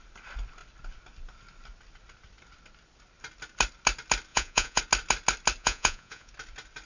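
Paintball marker firing a rapid string of shots, about six a second for over two seconds, starting about three and a half seconds in.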